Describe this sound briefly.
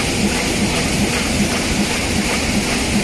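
Roll-fed automatic die-cutting machine running.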